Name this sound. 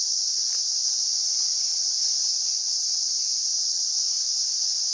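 insects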